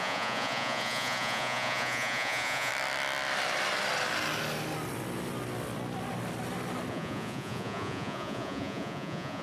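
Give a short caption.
Several racing minibike engines running at high revs as they pass, their overlapping pitches rising and falling with throttle and gear changes.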